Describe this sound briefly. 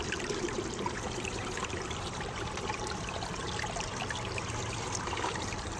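Water trickling and flowing over stones, a steady splashing rush that swells and eases.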